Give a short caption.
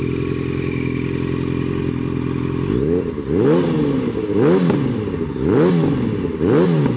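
2012 Yamaha FZ8's inline-four engine through a Two Brothers Racing aftermarket exhaust, idling steadily.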